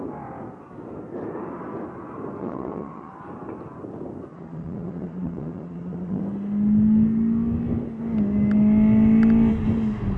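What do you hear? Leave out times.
Skoda Favorit rally car's four-cylinder engine revving hard, its note climbing and dropping again and again.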